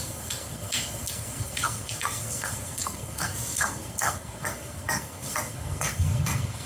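Chewing: small irregular clicks and smacks, about two or three a second.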